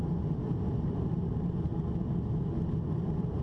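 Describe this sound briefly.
Steady, unchanging low rumble inside the cabin of a Boeing 777-300ER climbing at altitude: the GE90-115B engines at climb power and the airflow over the fuselage, heard from a window seat.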